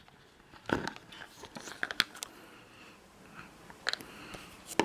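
Hollow Kinder milk-chocolate Easter egg shell being broken apart by hand, with a few scattered sharp cracks and snaps of the chocolate.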